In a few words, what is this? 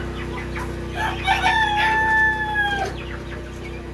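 rooster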